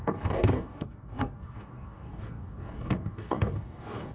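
A handful of short knocks and clunks, several in the first second and a half and two more about three seconds in, over a low steady rumble: gear being handled against a plastic fishing kayak.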